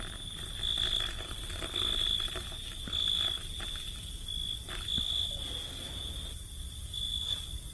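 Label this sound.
insects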